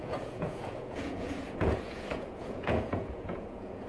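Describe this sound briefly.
Kitchen cabinets being wiped down with a cloth, with a string of knocks and bumps from drawers and cupboard fronts being handled.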